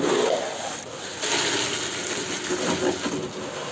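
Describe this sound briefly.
Wet sand-and-cement mortar being scraped and packed as ceramic wall tiles are pressed into place against a brick wall.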